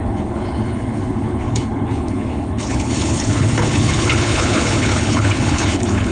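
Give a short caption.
Kitchen tap water running into a stainless-steel pot of cooked rice in the sink as the rice is rinsed.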